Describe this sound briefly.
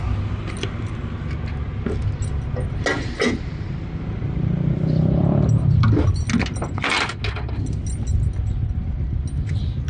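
Small metal items jingling and clicking.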